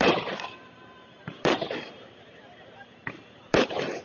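Firecrackers going off: three loud, sharp bangs about one and a half to two seconds apart, each with a short echo trailing off.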